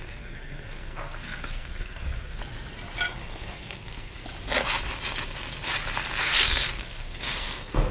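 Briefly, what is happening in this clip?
Oil sizzling steadily in an electric skillet as pieces of food fry, with scattered sharp crackles and pops.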